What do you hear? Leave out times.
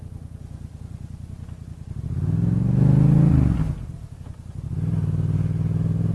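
Motorcycle engine running at low revs.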